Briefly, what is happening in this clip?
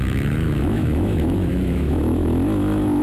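Two-stroke motocross bike engine heard up close from its own rider's position, revving hard and dropping off over and over as the rider accelerates, shifts and backs off through the track.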